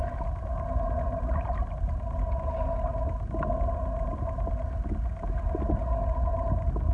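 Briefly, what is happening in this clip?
Muffled underwater sound picked up by a phone held underwater.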